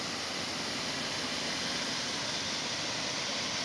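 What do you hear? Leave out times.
Small waterfall cascading over rocks in a stream.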